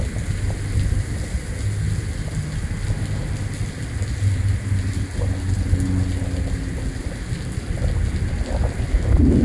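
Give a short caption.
Heavy rain falling steadily.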